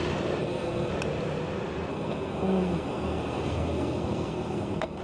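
Steady traffic noise from a busy city road, with a single sharp click about five seconds in.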